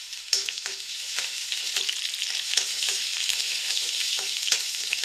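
Sliced shallots, dried red chillies and curry leaves sizzling in hot oil in a nonstick kadai, the tempering (tadka) for a curry. A spatula knocks into the pan about half a second in and then stirs, scraping against the pan about twice a second.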